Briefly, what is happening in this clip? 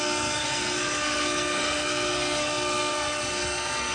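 Vertical hydraulic clothing baler's pump motor running with a steady machine whine.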